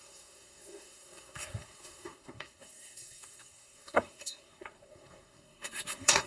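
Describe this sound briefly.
Scattered wooden knocks and clicks as wooden strips and tools are handled on a plywood worktable.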